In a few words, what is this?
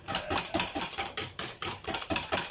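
whisk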